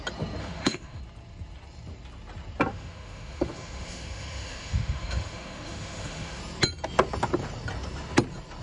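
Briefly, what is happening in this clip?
Brick hammer striking a clay brick held in the hand, trimming it to shape.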